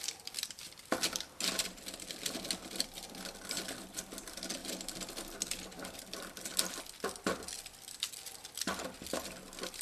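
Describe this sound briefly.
Small 3D-printed plastic parts of a Hoberman sphere clicking, tapping and rattling against each other as the last piece is fitted by hand: many faint scattered clicks.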